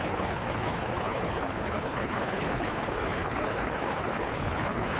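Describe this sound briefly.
Wind rushing over an outside-mounted camera microphone on a single-engine light airplane landing and rolling out.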